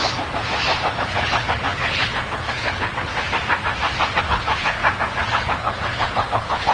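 NSWGR 36 class steam locomotive 3642 working a passenger train, its exhaust giving a steady rhythmic chuff that grows sharper and more regular about two and a half seconds in, at roughly four beats a second.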